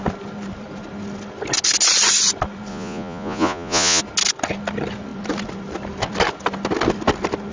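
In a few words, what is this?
air conditioner housing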